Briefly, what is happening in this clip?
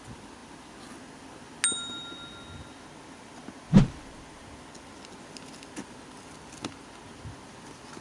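Cardboard shipping box being handled and opened by hand.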